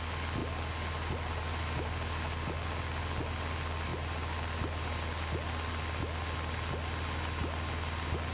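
Piper PA-28's piston engine and propeller running steadily at cruise power: a constant low drone heard inside the cockpit in flight.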